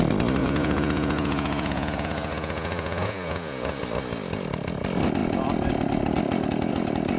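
Husqvarna two-stroke chainsaw engine starting on the pull with the choke open, then running loud and steady. Its pitch glides down about three and a half seconds in and changes again about five seconds in. It cuts off abruptly shortly before the end.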